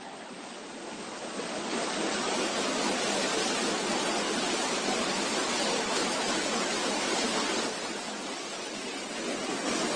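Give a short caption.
Waterfall rushing.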